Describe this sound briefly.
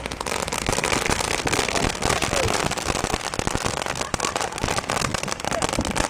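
Ground fountain fireworks spraying sparks with a dense, fast crackle that starts almost at once and keeps on steadily.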